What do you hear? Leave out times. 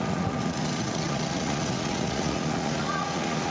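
Steady engine and road noise of a moving vehicle, heard from on board.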